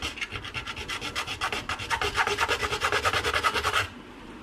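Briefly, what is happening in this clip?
Hand file rasping at a plastic vacuum cleaner housing in quick back-and-forth strokes, shaping a cut-out for a new on/off switch. The filing comes in three spells.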